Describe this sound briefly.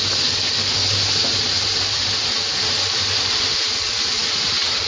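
Ground tomato-onion paste frying in hot oil in a steel kadai, with a loud, steady sizzle.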